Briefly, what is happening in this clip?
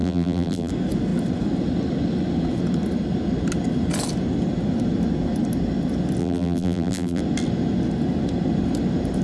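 Steady low rushing noise, with a few faint plastic clicks as the Logitech G502 Hero mouse is put back together.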